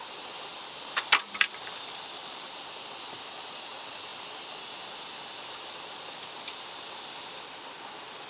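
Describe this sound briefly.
Machete blade chopping green bamboo.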